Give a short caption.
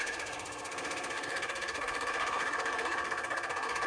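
PS Wood scroll saw running with a number 5 Super Sharp blade cutting through pine.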